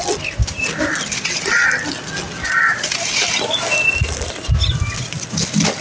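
Dry red sandy soil clumps crushed by hand, crumbling with gritty crunches as grains and dust pour between the fingers. A few short bird chirps sound in the background.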